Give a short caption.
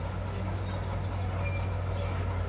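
Crawler bulldozer's diesel engine running steadily under load as it pushes a heap of dirt and stone, with scattered short high squeaks from its steel tracks.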